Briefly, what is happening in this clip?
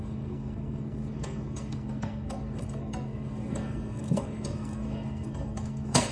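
Mesh office chair knocking and clicking a few times as someone shifts and leans back in it.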